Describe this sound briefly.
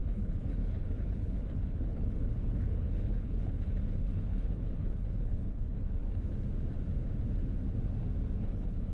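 Car driving at road speed on a snowy highway, heard inside the cabin: a steady low rumble of tyre, engine and wind noise.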